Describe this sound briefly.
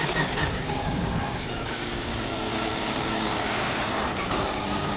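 Stark Varg electric dirt bike's motor whining as it is ridden through a rolling burnout.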